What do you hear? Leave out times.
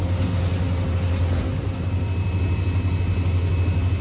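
A fishing charter boat's engine drones steadily under way.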